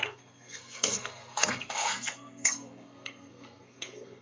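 Steel ladle scraping and clinking against a steel saucepan as a thick mango custard mixture is stirred, in a series of short bursts.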